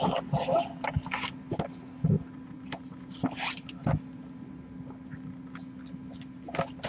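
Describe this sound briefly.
Shrink-wrapped card boxes being handled: scattered crinkles of plastic wrap and light taps.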